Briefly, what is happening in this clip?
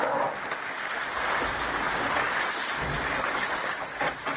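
Water rushing and splashing against the hull of a Contender sailing dinghy under way, with many small slaps.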